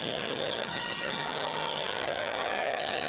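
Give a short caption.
Basketball being dribbled on a hardwood gym floor, with voices and crowd noise echoing through the hall.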